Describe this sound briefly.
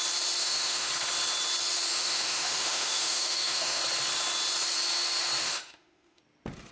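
Cordless drill running steadily as it drills out the hole of a metal washer clamped in a vise, enlarging it so a hose connector will sit flush.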